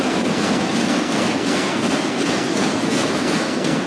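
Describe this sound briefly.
Freight train of autorack cars rolling past at close range: a steady rail rumble with a continuous, rhythmic clickety-clack of wheels over rail joints.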